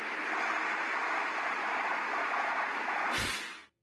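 Steady road-traffic noise, a continuous hiss of passing vehicles. It ends with a short thump near the end.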